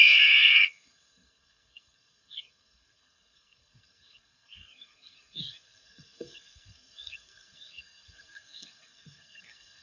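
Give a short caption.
Red-tailed hawk's scream, played back from a recording.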